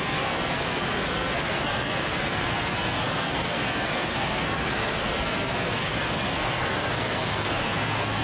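Steady rushing of water pouring over the low dam's spillway, an even noise with a low rumble underneath.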